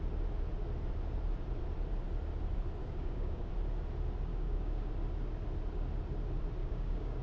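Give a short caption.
Interior ride noise of a 2015 Gillig Advantage transit bus under way: steady engine and road rumble.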